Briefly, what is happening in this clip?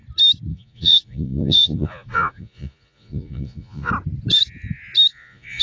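Grey francolins calling.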